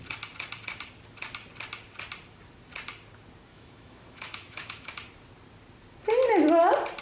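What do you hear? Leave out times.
Bursts of rapid light clicking from a spoon tapping and scraping a small feeding bowl.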